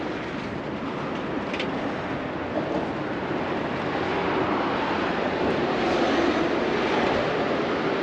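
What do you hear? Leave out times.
Street traffic noise: vehicles passing.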